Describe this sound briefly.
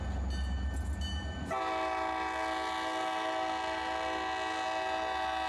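Diesel freight locomotive air horn sounding four blasts, long, long, short, long, the grade-crossing signal.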